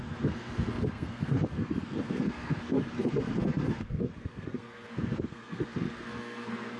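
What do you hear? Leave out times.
Air buffeting the microphone.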